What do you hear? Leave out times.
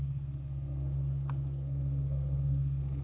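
Steady low electrical hum from the nest box camera's audio.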